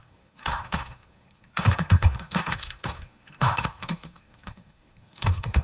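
Computer keyboard typing: quick runs of keystroke clicks in four short bursts, with brief pauses between them.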